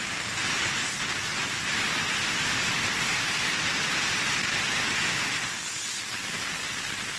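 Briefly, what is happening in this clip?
Refrigerant gas hissing steadily out through the hose of a refrigeration gauge manifold as the compressor is emptied of its refrigerant.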